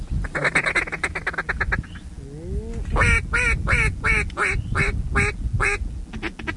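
Duck quacks in a fast series of about four a second, set between two quick chattering runs of much faster notes, over a steady low wind rumble.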